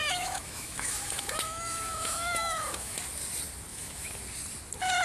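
Calico cat meowing three times: a short meow at the start, a long drawn-out meow about one and a half seconds in that dips at its end, and another meow near the end. A few sharp clicks fall between the meows.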